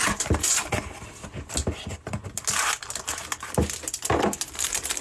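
Hands opening a small cardboard trading-card box and handling the cards inside: a run of short taps, clicks and rustles.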